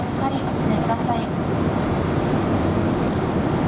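Steady engine and airflow noise in the cabin of a Boeing 787-8 airliner in flight. A cabin crew announcement over the PA speakers is heard for about the first second and a half, then breaks off into a pause.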